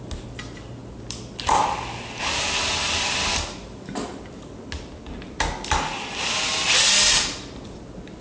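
Cordless drill-driver running in two short bursts, each about a second, driving screws into a circular saw's motor housing, with a few sharp clicks between the runs.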